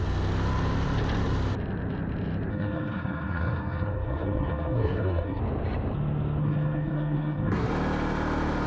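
Side-by-side UTV (Can-Am Maverick Sport) engine running steadily as it drives a dirt trail, recorded from on board with driving noise. It starts abruptly a moment in, and its tone changes suddenly a few times.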